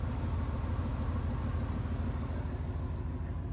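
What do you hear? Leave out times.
Old GM plow truck's V8 engine idling loudly, with a thin high whine that comes and goes over the rumble. This is the terrible noise the owner can't place and later puts down to the alternator screaming.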